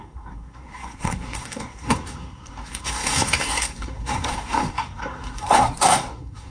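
Paper notices rustling and crinkling as they are handled, with two loud, sharp crinkles in quick succession about five and a half seconds in.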